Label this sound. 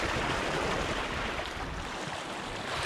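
sea waves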